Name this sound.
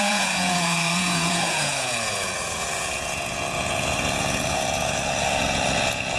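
chainsaw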